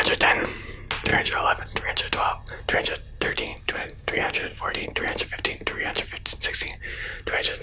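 A man whispering, counting out numbers one after another.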